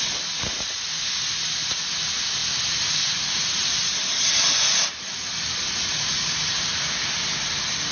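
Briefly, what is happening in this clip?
2000 Platino 1530 2200-watt CO2 CNC laser cutter cutting sheet steel: a steady hiss from the gas jet at the cutting head's nozzle, over a low machine hum.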